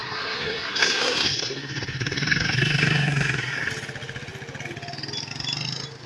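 A motorcycle passing close by: its engine note grows to its loudest about two and a half seconds in, then fades as it rides off. A short rushing noise comes just before it, about half a second in.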